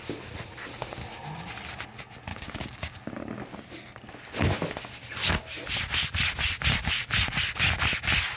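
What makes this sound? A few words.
hand rubbing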